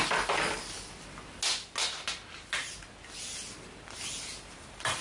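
A soft tape measure being handled and wrapped around a waist over a T-shirt: fabric rustling with a few short sharp clicks, four in all, the last near the end.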